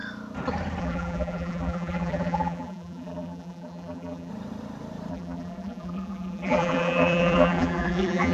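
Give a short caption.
Motorcycle engine running under way, heard from the rider's own bike.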